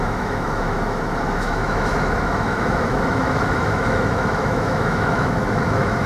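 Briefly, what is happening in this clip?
Delivery lorry's engine running in a store's delivery yard, a steady low rumble with no bangs or knocks.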